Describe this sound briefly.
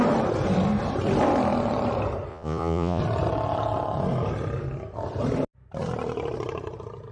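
Lion roaring and growling, loud, in a string of long roars separated by short breaks.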